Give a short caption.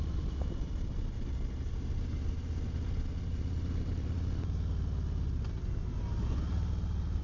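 Harley-Davidson Road Glide Special's V-twin engine running at road speed, heard from on the bike while riding. The pitch drops and climbs back again several times as the engine speed changes.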